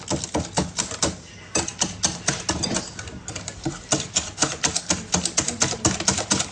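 Rapid, uneven clicking of a utensil against a bowl, about five strikes a second, as a cake batter is beaten, with two brief pauses.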